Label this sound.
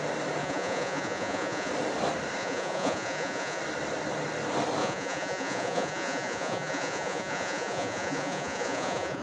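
hammer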